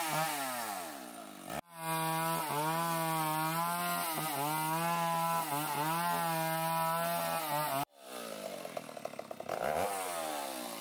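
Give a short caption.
Two-stroke chainsaw running at high revs while cutting timber into planks, its pitch dipping and recovering as the chain bites.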